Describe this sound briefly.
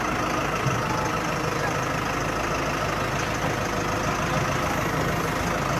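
Steady hum of engines and machinery.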